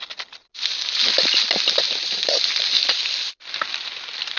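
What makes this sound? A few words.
frying food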